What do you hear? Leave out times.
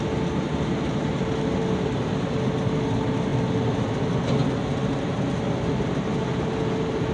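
Rice combine harvester running steadily while it cuts a standing rice crop: a constant dense machine noise with a steady hum.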